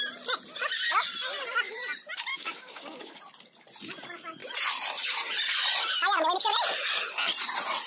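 Several people talking and calling out, with a high wavering cry about six and a half seconds in. From about five seconds in comes a steady noisy scraping of steel shovels working through wet concrete mix.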